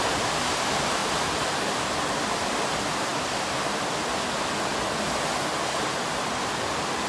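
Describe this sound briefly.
A swollen, muddy river in flood rushing past: a steady, even rush of fast-moving water.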